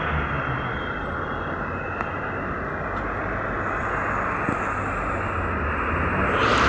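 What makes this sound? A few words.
electric bus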